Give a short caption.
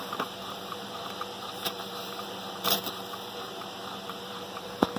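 Crinkling and rustling of reflective bubble-foil insulation being handled and pressed down by hand, with scattered small clicks and taps.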